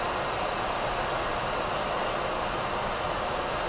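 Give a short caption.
Handheld hair dryer blowing steadily on high, drying wet paint on a wooden sign.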